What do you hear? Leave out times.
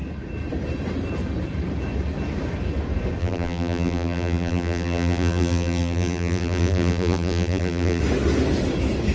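CSX freight train's cars rolling past close by.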